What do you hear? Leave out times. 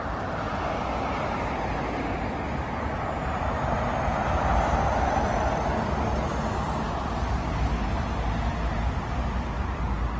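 Road traffic passing.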